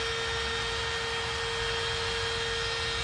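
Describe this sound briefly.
Angle grinder running freely at full speed with a steady high whine.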